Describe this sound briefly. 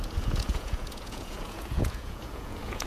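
Mountain bike rolling fast down a dirt trail: the tyres rumble, wind buffets the camera's microphone, and the bike rattles, with several sharp thumps as it hits bumps.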